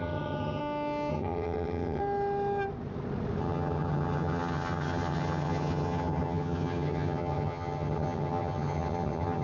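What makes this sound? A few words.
diesel locomotive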